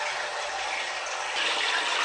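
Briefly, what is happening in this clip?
Pieces of paneer frying in hot oil in a pan.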